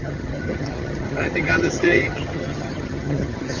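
Outdoor speech with steady wind rumble on the microphone, and a man's voice speaking in short phrases.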